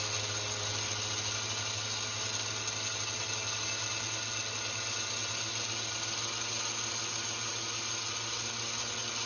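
Countertop blender running at a steady speed, puréeing strawberries into a smooth liquid, then switching off abruptly at the end.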